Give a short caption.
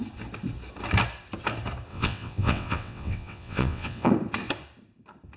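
Irregular clicks and knocks of a screwdriver working the cover screws on a Poulan 3816 chainsaw's plastic housing, and the top cover being worked loose and lifted.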